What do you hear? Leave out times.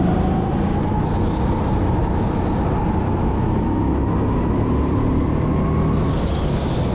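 Racing go-kart at speed, its motor whine rising and falling in pitch as it speeds up and slows, with short high squeals several times.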